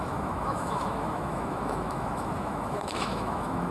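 A single sharp crack of a baseball impact about three seconds in, over steady background noise.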